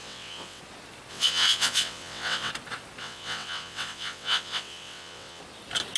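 Small metal exhaust hardware clicking and clinking in quick light clusters as chrome exhaust pipes are fitted together by hand, with one sharper click about one and a half seconds in.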